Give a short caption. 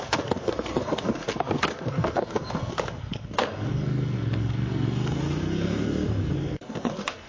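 Skateboard wheels rolling hard over rough concrete, with sharp clacks of the board popping and landing.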